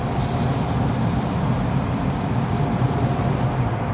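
Burgers sizzling on a pellet grill, a steady hiss over a low hum. Near the end the grill's metal lid shuts with one sharp clank.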